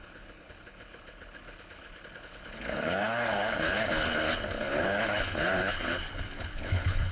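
Off-road motorcycle engine running low and quiet at first, then opened up about three seconds in: the revs rise and fall again and again as the bike accelerates and the rider works the throttle.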